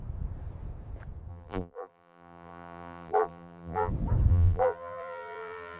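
German shepherd dogs barking three times, then one long, steady howl that carries on past the end. Before them there is a low rumbling background that stops with a sharp click about one and a half seconds in.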